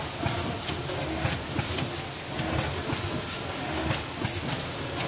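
Auger filler packaging machine running: a steady low mechanical drone with an uneven clatter of sharp metallic clicks, about two or three a second.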